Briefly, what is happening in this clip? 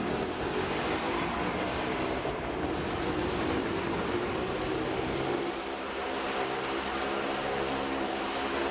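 Harley-Davidson motorcycle riding round the wooden wall of a Wall of Death drome, its engine revving.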